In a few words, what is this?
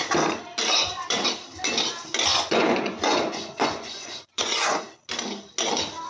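spatula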